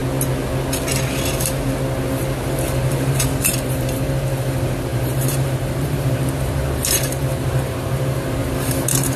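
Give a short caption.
Scattered light clicks and clinks of a gold chain and a metal utensil against a ceramic bowl as jewelry is brushed clean in soapy water, over a steady low hum.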